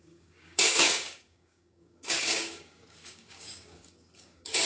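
Oven accessories being handled: three short clattering sounds, like metal trays or a glass lid knocking together, about half a second in, about two seconds in, and near the end.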